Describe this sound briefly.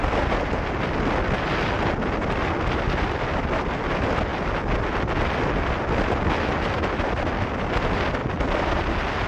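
Loud, steady wind rushing over the camera's microphone from a Yamaha R15 motorcycle riding at highway speed, with road noise underneath.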